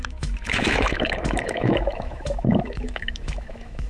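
Sea water splashing and gurgling around a camera held at the surface, in irregular splashes as the waves wash over it and it dips underwater.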